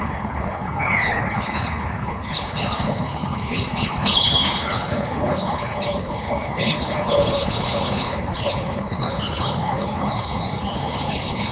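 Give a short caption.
Small birds chirping at dawn: many short, high calls throughout.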